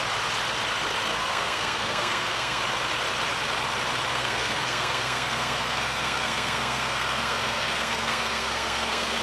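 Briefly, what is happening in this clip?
Diesel engines of Fendt tractors and a Mercedes-Benz truck running steadily under load, the tractors towing the beet-laden truck and trailer through the muddy field.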